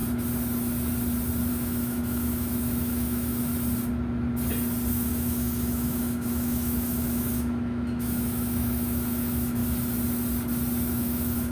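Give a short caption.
A rag wiping a metal lab hood panel, over a steady hum and constant air hiss.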